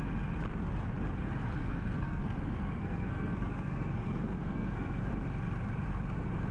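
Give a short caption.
A car driving, recorded from the dash inside the cabin: a steady low rumble of engine and road noise, with a thin steady whine above it.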